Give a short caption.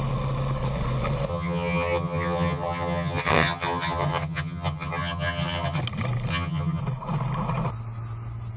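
Motorcycle engines running on the road, cut from clip to clip, with wind noise on the microphone.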